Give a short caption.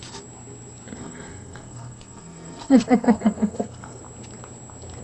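English Mastiff puppy eating soft food from a plastic plate, with scattered wet smacking and chewing sounds.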